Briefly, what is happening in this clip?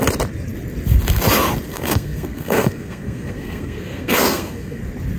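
A dog digging in soil and dry grass with its front paw and snout: irregular scrapes and crunches of dirt, several in a row with short pauses between.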